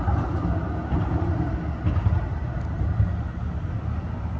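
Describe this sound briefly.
Steady outdoor city ambience, mostly the low rumble of road traffic.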